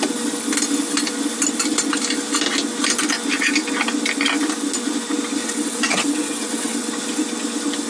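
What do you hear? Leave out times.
Breaded chicken pieces shallow-frying in oil in a stainless steel skillet over low heat: a steady sizzle.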